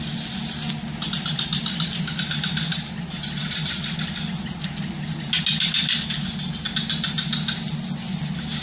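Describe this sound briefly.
Insects calling.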